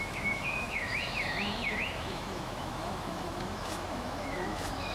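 A bird singing a short warbled phrase of quickly repeated rising-and-falling notes for about two seconds, over a steady outdoor background hiss, with a few faint clicks near the end.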